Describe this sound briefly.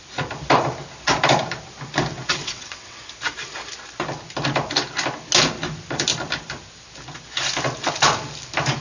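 Flexible aluminium-foil dryer vent duct crinkling and rustling as it is worked onto the dryer's exhaust outlet, with scattered clicks and knocks from the duct clamp being fitted and tightened.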